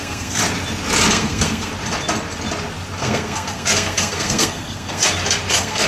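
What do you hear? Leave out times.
Sany SY215C hydraulic excavator's diesel engine running steadily throughout.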